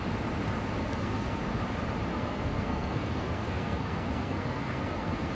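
Steady outdoor background hum with a faint high whine in it, unchanging throughout.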